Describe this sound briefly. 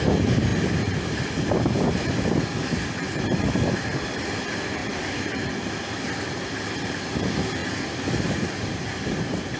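Freight train passing close by behind two electric locomotives.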